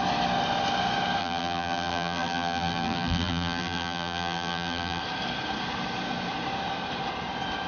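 Tractor with a Vigolo TST280 flail mulcher running under load as it mulches dry love grass: a steady machine drone with several held whining tones. A single thump about three seconds in, and the sound grows a little fainter afterwards as the machine moves away.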